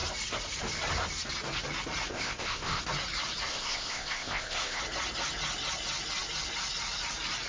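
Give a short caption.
Water from a handheld bathing sprayer hissing steadily as it is worked through a husky's wet coat in a stainless steel tub.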